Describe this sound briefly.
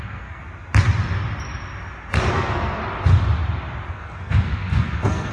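Basketball bouncing on a hardwood gym floor in irregular bounces, each one echoing through the large hall.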